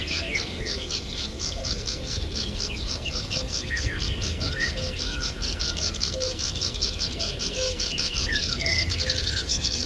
Early in the morning with lots of mosquitos around.